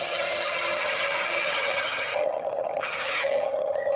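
Electric gear motors of a Huina radio-controlled excavator whining as the boom and bucket move. The whine changes about two and a half seconds in, as a different motor takes over.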